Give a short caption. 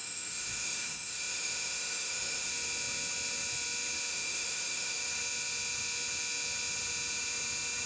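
VEVOR mini metal lathe running with a steady whine, its cutting tool turning a bar in the chuck and throwing off chips.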